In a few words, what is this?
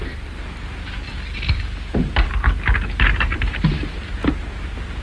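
door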